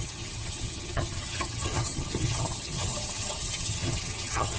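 Black beans frying in coconut oil with garlic and leek, a steady sizzle. A few light knocks about a second in and near the end.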